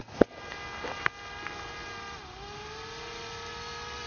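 Two sharp pops just after the hiss of a model rocket motor on a 1/10 RC touring car cuts off, then a steady high whine that dips in pitch briefly midway and recovers.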